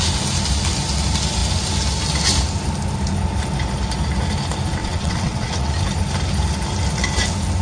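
Steady low rumble with a faint sizzle of oil in a nonstick wok that fades after the first few seconds, and a couple of light clicks of a plastic spatula against the pan.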